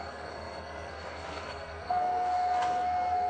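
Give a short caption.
Freight train rolling by with a steady rumble.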